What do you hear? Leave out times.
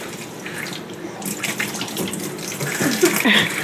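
Kitchen faucet running, its water stream splashing into a stainless steel sink.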